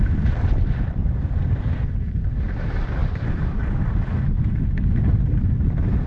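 Wind buffeting an action camera's microphone during a fast ski descent, a loud steady rumble, with swells of hiss from skis scraping the groomed snow that come and go with the turns.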